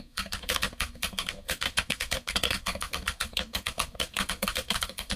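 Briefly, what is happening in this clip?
Redragon K530 mechanical keyboard with Gazzew U4Tx tactile switches, SA-profile ABS keycaps, switch pads and felt, typed on fast and continuously: a dense run of keystrokes.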